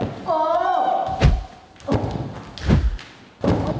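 A short high, wavering vocal sound in the first second, then four heavy thuds about two-thirds of a second apart, like bodies landing from flips on a hard floor.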